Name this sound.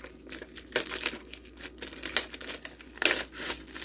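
plastic wrap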